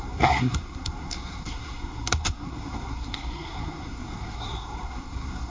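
Steady low rumble with a few short clicks and knocks, the loudest about half a second in.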